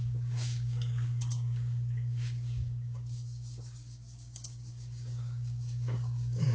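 Steady low electrical hum, with faint scattered clicks and rubbing sounds from off-camera handling and a brief louder knock near the end.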